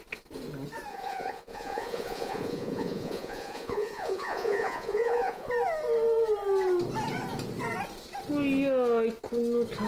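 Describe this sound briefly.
A litter of Jack Russell Terrier puppies whining and yelping: many short cries that rise and fall in pitch, often overlapping, with a few louder, lower cries among them.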